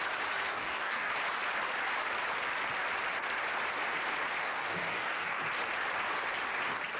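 Studio audience and panel applauding steadily, starting all at once and dying away near the end.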